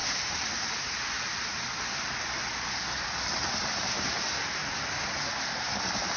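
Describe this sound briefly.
Steady hiss of car tyres on a wet, slushy road, swelling and easing gently as cars pass.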